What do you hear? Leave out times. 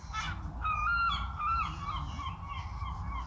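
A seagull calling.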